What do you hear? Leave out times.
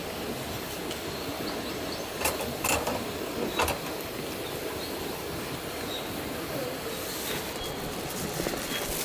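Scattered sharp knocks and clicks, about half a dozen, over a steady background hiss.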